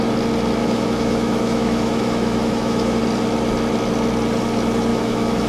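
Aquarium pump equipment humming steadily, a few fixed tones over a hiss, as it circulates and aerates the tank water.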